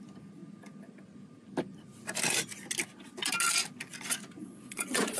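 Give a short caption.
Computer parts being handled during a PC build: scattered clicks, taps and knocks.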